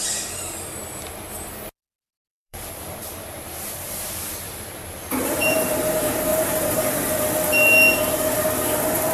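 A desktop DTG flatbed printer's platen drive running for about four seconds, a steady whine with a rattle, as the shirt tray travels along its rails. Fainter machine noise comes before it, broken by a second of dead silence.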